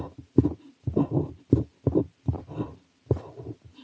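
Parker 45 fountain pen nib scratching across paper while writing Korean characters, in a run of short separate strokes, a few each second with brief gaps between.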